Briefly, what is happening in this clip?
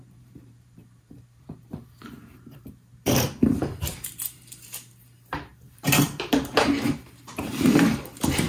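Clicks, taps and rustling of needle-nose pliers, wire and a metal crocodile clip being handled on a workbench as the clip is crimped onto the wire.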